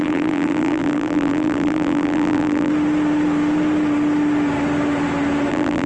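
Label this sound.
diesel engine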